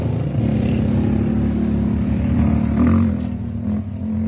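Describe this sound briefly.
A motor vehicle's engine running, its pitch rising and falling as it revs and eases off.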